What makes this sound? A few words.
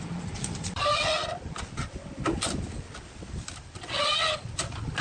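animal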